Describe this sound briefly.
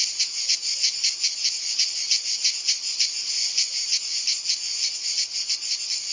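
Cicadas singing in chorus from walnut trees.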